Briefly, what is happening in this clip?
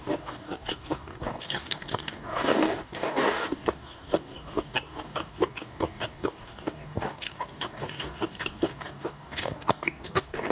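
Close-miked eating of wide potato noodles in a spicy soup: steady wet chewing and smacking.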